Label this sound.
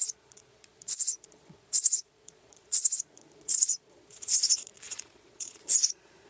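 baby bird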